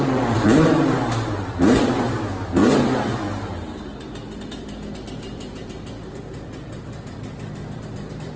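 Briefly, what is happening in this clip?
1999 Yamaha YZ125's two-stroke single-cylinder engine, freshly fitted with replacement power valves, running steadily.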